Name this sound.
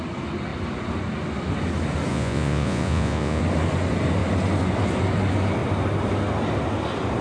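subway train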